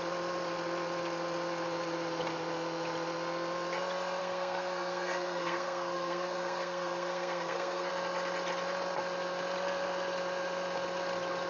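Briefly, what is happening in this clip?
Massey Ferguson 265 tractor's three-cylinder Perkins diesel running at steady working revs while spraying, with a steady mechanical whine.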